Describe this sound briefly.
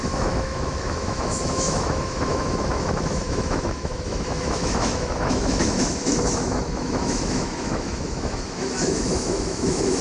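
Mumbai suburban EMU local train running, heard from its open doorway: steady wheel-on-rail rumble with quick clicks over rail joints and points. A faint electric traction-motor whine sits above it and falls slightly in pitch.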